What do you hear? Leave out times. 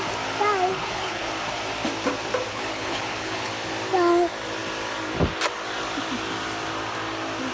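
Toddlers making short high-pitched squeals and babbling sounds, about three brief calls that rise and fall in pitch, over a steady background hum.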